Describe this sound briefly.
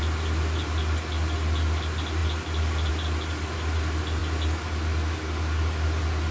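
A steady low mechanical hum.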